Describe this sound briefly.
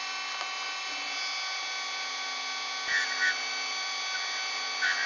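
A few light clicks from the workpiece being clamped in the metal lathe's chuck.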